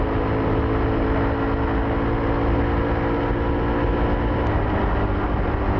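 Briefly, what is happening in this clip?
Honda XR650R's big single-cylinder four-stroke engine pulling hard under a rider on the highway, with wind rushing over the microphone.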